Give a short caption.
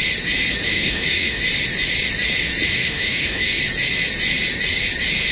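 Forest insect chorus: a steady high-pitched drone of crickets or cicadas.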